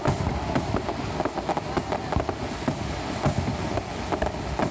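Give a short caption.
Aerial fireworks going off: many sharp bangs from bursting shells in quick, irregular succession.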